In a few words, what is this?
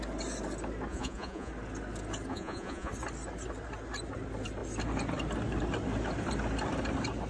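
bulldozer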